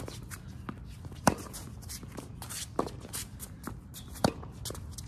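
Tennis rally: a ball struck back and forth by rackets, four hits about one and a half seconds apart, every other one louder, with quick footsteps and shoe scuffs on the court in between.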